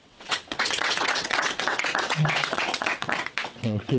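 A small audience applauding, the clapping starting about a second in and dying away near the end.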